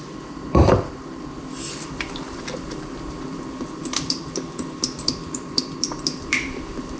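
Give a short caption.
Gloved hands squishing and patting raw chicken in egg and breading in a bowl, a run of soft wet clicks.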